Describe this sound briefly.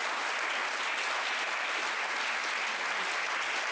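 Audience applauding: steady, dense clapping that holds at one level throughout.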